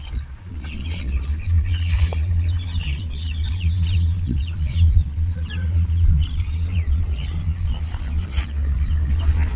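Many birds chirping, with short quick calls overlapping throughout, over a low rumble that comes up about one and a half seconds in.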